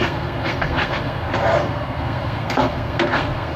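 Silicone spatula stirring and scraping onions and ground spice paste around a frying pan, with a few sharp knocks of the spatula against the pan over a steady frying sizzle.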